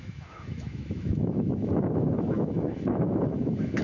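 Wind buffeting a phone microphone outdoors: an uneven low rumble that gets louder about a second in.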